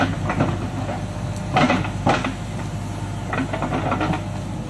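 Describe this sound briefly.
Backhoe loader's diesel engine running steadily while its bucket scrapes and clanks over the soil.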